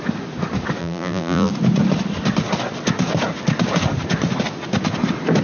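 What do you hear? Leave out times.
A ridden horse's hooves striking dirt arena footing in a steady clip-clop rhythm.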